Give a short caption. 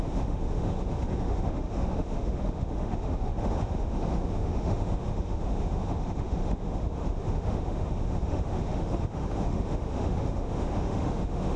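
Steady wind rush on the microphone with the rumble of tyres and engine from a vehicle cruising at highway speed.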